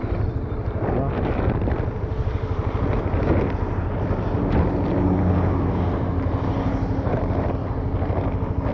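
Road traffic passing on a wet road, with tyre hiss and a steady low engine rumble throughout. A heavy vehicle's engine drones past from about halfway in, most likely the passing bus.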